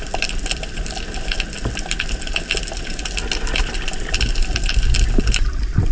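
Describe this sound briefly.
Underwater ambience picked up by an action camera.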